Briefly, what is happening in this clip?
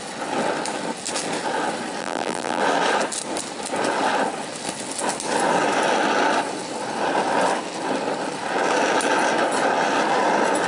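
DHC2000 oxyacetylene torch flame hissing steadily while gas-welding chromoly tubing.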